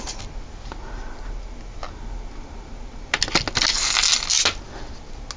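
Small clicks and ticks of jewelry pliers and jump rings being handled, with a brief rustle about four seconds in.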